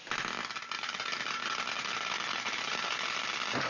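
Lenox butt welder flash-welding the two ends of a steel bandsaw sawmill blade together: a loud, dense crackling that starts suddenly just after the start and stops abruptly shortly before the end, about three and a half seconds long.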